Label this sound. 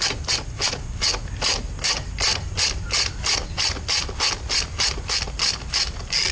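ratchet wrench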